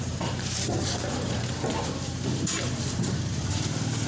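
Metal scrap parts being handled and loaded on a truck bed, with about five separate clanks and knocks and one brighter metallic clink a little before the three-second mark, over a steady low hum.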